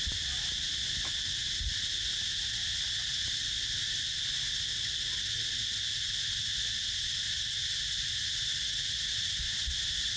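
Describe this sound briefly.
Steady insect chorus, an even high-pitched buzz that does not change, with scattered soft low thumps.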